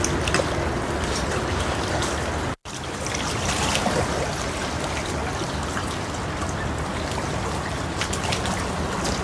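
Water splashing and trickling close to the camera as a hooked black bass churns at the surface. The sound cuts out completely for an instant about three seconds in.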